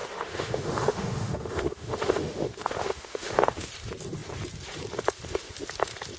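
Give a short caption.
Boots walking through snow: an irregular series of footsteps.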